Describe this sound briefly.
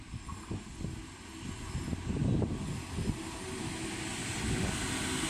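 Irish Rail 22000 Class InterCity diesel multiple unit approaching and running past along the platform.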